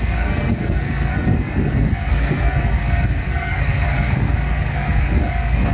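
Japanese level-crossing warning bell ringing repeatedly, a clear ringing tone, over a heavy, uneven low rumble.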